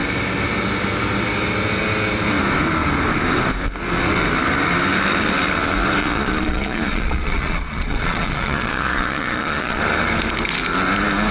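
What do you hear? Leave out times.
Motocross bikes at a race start: the onboard MX2 dirt bike revs and accelerates hard among the pack, its engine note rising and falling repeatedly through the gears.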